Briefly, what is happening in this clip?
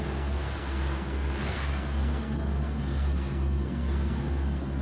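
Suzuki outboard motor running with a steady low hum, mixed with rushing water from the boat's wake and wind on the microphone.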